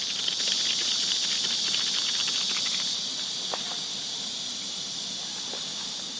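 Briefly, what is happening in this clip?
Steady high-pitched chorus of insects.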